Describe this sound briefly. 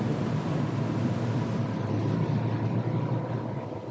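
Boat's outboard engines running at idle under a steady hiss of wind and water, with a faint steady whine.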